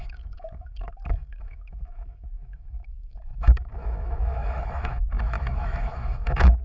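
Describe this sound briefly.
Muffled underwater sound picked up through a waterproof camera housing: gurgling and scraping as the diver handles the fish and gear, with a faint steady hum underneath. Several sharp knocks against the housing.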